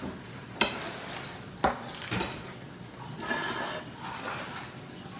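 Food being handled on a kitchen counter: a few sharp clicks and knocks of metal tongs and plates, then two short scraping rustles.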